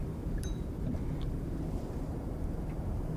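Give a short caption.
Spinning reel in a fight with a catfish.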